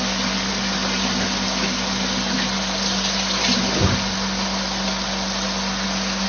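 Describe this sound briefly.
Knife chopping an onion on a plastic cutting board.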